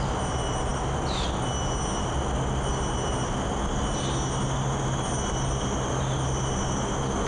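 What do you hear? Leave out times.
Steady high-pitched insect chorus from the surrounding trees and grass, with a few short falling chirps over it and a steady low rumble underneath.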